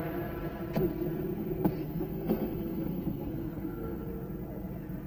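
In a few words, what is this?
woman's voice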